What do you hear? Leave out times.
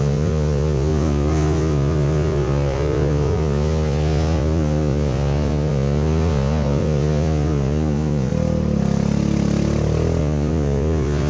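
Honda Rubicon ATV's single-cylinder engine breathing through an RJWC Mud Edition aftermarket exhaust, running under throttle while riding, the revs rising and falling over and over.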